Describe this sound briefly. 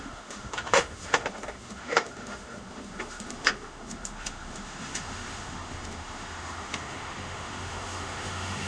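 Busy market-street traffic noise with a vehicle going by.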